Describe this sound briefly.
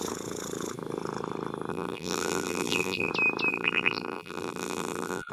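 Domestic cat purring steadily and loudly, with regular short breaks.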